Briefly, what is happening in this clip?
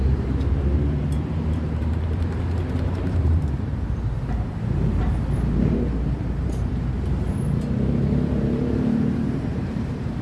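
Street traffic.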